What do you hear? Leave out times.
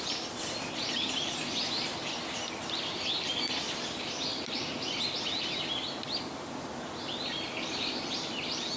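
Outdoor ambience of many small birds chirping and twittering over a faint steady hum.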